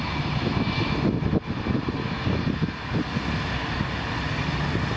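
Airbus A330-900neo's Rolls-Royce Trent 7000 turbofans running at taxi power: a steady jet rumble with a faint high whine, dipping briefly about one and a half seconds in.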